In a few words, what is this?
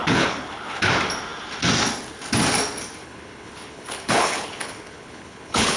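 suitcase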